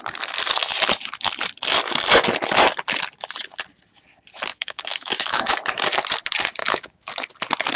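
Foil wrapper of a Topps Chrome trading-card pack being torn open and crinkled by hand, in three bouts of tearing with a short pause about three and a half seconds in and stopping just before the end.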